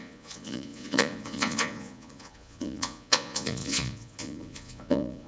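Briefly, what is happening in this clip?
Irregular clicks and knocks of hands handling the old rubber flapper valve and its plastic fittings inside a ceramic toilet tank.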